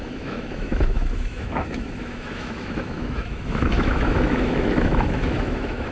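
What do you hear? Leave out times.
Wind rushing over a GoPro microphone and tyres rolling on a dirt trail as an Intense M16 downhill mountain bike descends, with scattered knocks and rattles from the bike over bumps.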